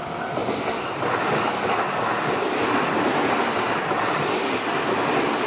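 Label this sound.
train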